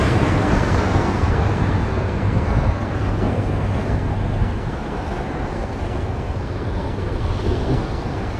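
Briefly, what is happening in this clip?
Ocean surf washing and breaking over shoreline rocks, with wind buffeting the microphone.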